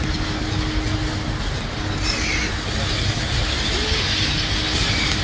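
Steady road-traffic rumble with a large flock of gulls calling overhead; their high chatter thickens and grows louder about two seconds in.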